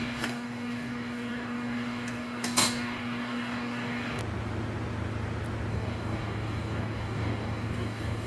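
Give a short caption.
Metal kitchen tongs clinking a few times against a baking tray and a plate while mini croissants are lifted, over a steady hum.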